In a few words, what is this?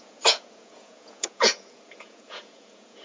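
breathing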